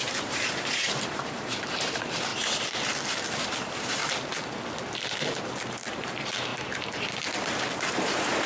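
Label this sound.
animal chewing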